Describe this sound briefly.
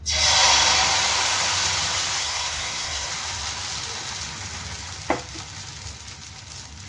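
Jowar-flour chilla batter sizzling on a hot greased tawa.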